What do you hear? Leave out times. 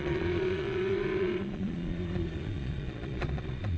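Suzuki Samurai rally car's engine heard from inside the cabin, revving up and dropping back several times as it is driven hard.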